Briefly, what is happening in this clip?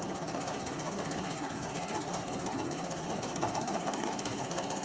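Split air conditioner's outdoor unit running steadily: the condenser fan spinning and the 1.5-ton rotary compressor working, a constant mechanical running noise.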